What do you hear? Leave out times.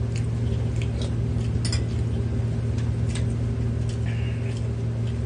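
Eating from a soup bowl: scattered sharp clicks of a spoon against the bowl.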